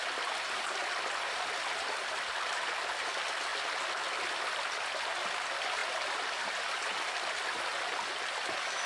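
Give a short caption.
A small forest stream running over rocks.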